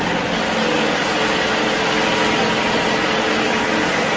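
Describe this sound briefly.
Small engine of a homemade tracked tank running steadily.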